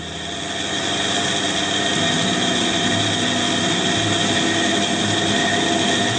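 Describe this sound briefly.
Fine-cut band saw running with a steady whine and hum as its thin blade cuts a small wooden workpiece.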